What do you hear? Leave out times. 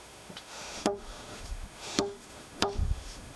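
Hammer and chisel cutting into a wooden log cant to dig out embedded bullets: about eight sharp, irregularly spaced strikes, with fainter scraping of wood between them.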